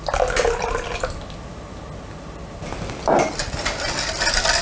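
Water poured from a small glass into a glass bowl of cake batter, a trickle lasting about a second. About three seconds in there is a knock, and then a wire whisk beats the thin batter against the glass bowl in a steady swish that grows louder.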